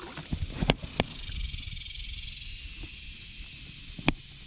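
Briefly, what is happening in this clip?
Kayak paddle strokes with dripping and splashing water.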